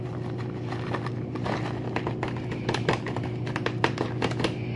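Shredded cheddar being shaken from a plastic bag onto a casserole in a foil pan: irregular light crinkles and soft patters of the bag and falling shreds, over a steady low hum.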